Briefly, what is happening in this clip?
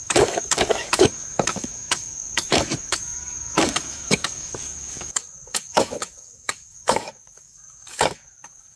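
Hatchet chopping green bamboo poles.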